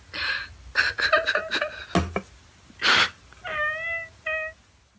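A cat meowing twice, briefly, near the end: one short call and a shorter one. Before it come soft breathy noises and a sharp click.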